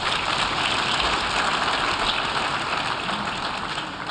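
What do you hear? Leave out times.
Audience applauding.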